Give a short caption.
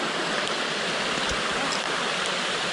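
Small, shallow forest creek trickling and babbling steadily below, with a few faint clicks scattered through.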